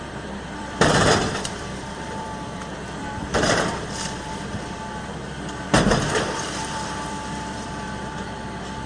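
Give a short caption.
Hitachi high-reach demolition excavator running steadily while its attachment breaks into the building's concrete columns.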